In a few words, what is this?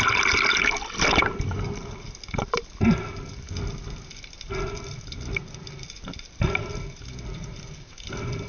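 water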